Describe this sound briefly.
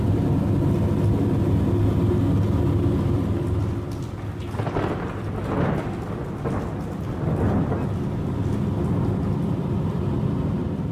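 Aerospool WT9 Dynamic light aircraft's engine droning steadily, heard inside the cockpit, while rain and cloud water rush and drum against the canopy.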